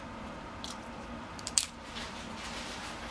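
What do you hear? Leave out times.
Cooked crab leg shells cracking and clicking as they are broken apart by hand and the meat is pulled out: a dozen or so sharp, scattered snaps and clicks over a faint steady hum.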